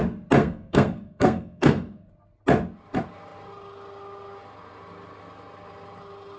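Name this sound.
hammer, rolling mill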